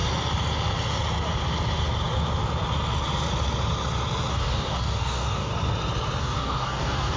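CLAAS self-propelled forage harvester running under load as it chopping silage corn and blowing it into a truck alongside: a steady, dense machine drone with no pauses.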